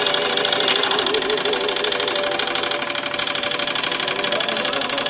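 Vintage late-1970s Wilesco live-steam stationary engine running at speed, with a fast, even chuffing and clatter from its cylinder and flywheel.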